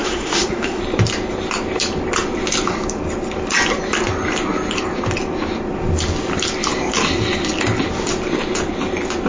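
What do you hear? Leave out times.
A person chewing a mouthful of cheese pizza topped with pork and beans: irregular wet mouth clicks and smacks, over a steady faint hum.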